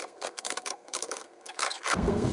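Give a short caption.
Irregular clicks and light knocks of small screws and washers being turned in by hand on a jet ski's hard plastic deck.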